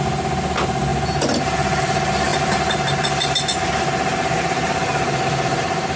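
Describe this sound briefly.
Vehicle engine idling steadily, with a few sharp clicks.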